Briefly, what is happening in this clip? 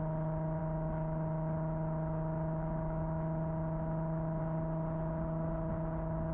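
Car engine droning at one steady, unchanging pitch with its overtones, held at a constant engine speed.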